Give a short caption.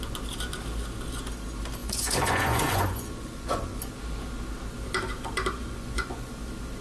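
Small handling sounds at a soldering bench.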